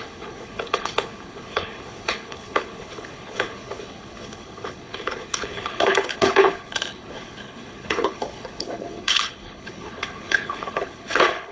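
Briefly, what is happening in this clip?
Irregular clicks and taps of a screwdriver working the screws out of a handheld blender's plastic housing, with the plastic casing knocking as it is handled.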